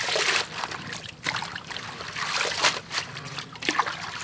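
Water splashing and trickling in a stainless steel bowl as spinach leaves are rinsed by hand under running water. The splashes come unevenly, with a few sharper ones.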